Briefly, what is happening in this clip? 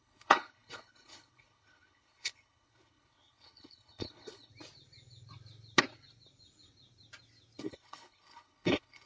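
Spades digging and scraping into sand and soil, with a few sharp knocks as the blades strike.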